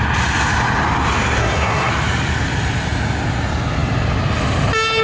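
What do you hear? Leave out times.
Road traffic passing on a two-lane highway: trucks and cars drive by one after another, their tyre and engine noise swelling and fading.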